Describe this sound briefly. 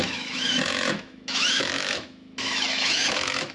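Cordless drill driving screws through OSB sheathing into the wall studs, in about six short runs, each rising in pitch as the motor spins up.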